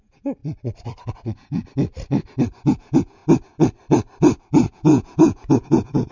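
Chimpanzee pant-hooting: a fast rhythmic series of in-and-out panting hoots, about three to four a second, building in loudness and breaking off suddenly at the end.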